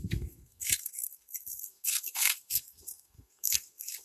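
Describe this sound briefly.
Cats crunching puffed corn snack balls: many quick, irregular crackling crunches.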